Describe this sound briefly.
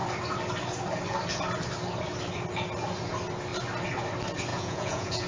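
Steady hissing background noise with a faint, steady hum underneath.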